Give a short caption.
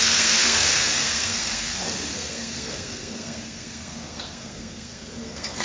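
Food sizzling on a hot teppanyaki steel griddle.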